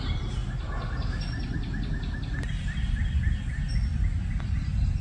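Birds chirping, one repeating a short note about three times a second for a couple of seconds, over a steady low rumble of wind and phone handling. A single faint click comes near the middle.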